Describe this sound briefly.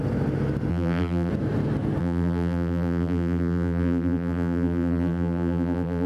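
Kawasaki Z1000's inline-four engine running steadily at low speed amid a large pack of motorcycles.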